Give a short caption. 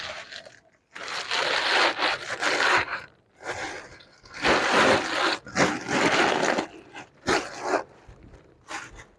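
Clear plastic wrapping crinkling and rustling in irregular bursts as a handbag is pulled out of it and handled.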